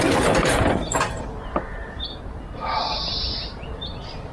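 Engine crane's castors rolling over rough tarmac under the weight of a slung lathe: a gritty rattle that stops about a second in. Then a few light clicks and a short bird chirp near the middle.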